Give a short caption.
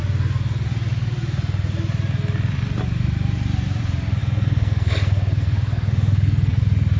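A steady low rumble, like a motor running, throughout.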